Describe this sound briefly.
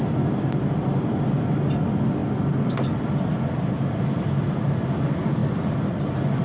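Steady rumble and low hum of a Eurostar high-speed train running at speed, heard from inside the passenger coach, with a few faint clicks.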